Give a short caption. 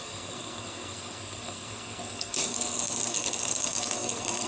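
TIG welding arc tack-welding the steel plate of a Shengyi SX1 hub motor's freewheel clutch to its keyed collar.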